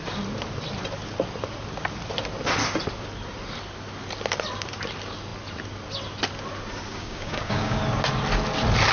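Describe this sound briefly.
Chickens clucking and a rooster crowing several times, each call short and rising and falling in pitch. Sharp clicks and knocks fall between the calls.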